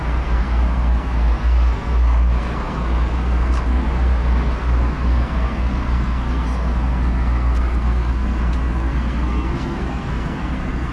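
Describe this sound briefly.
Road traffic passing on a city street.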